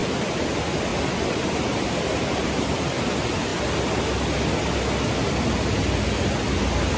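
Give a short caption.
Mountain trout creek in spate, rushing loudly over rocks and rapids: it is running high and fast after a night of heavy rain.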